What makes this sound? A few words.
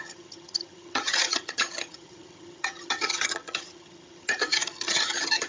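spoon stirring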